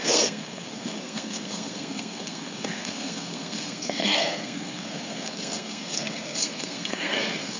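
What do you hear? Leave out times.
A potato being peeled with a large curved iron blade: a few short scrapes as the skin is shaved off.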